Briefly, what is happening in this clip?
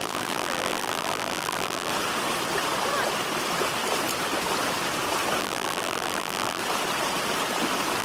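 Shallow mountain stream rushing and splashing over rocks and a small cascade: a steady wash of water noise.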